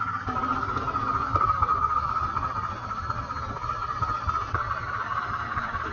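Simulated diesel engine sound from the LDRC LD1297 RC crawler's sound module, a steady hissing drone over a pulsing low rumble.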